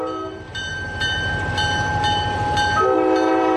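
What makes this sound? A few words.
train horn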